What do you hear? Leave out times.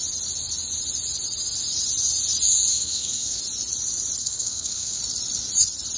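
Dense chorus of periodical cicadas: a steady, high buzzing drone.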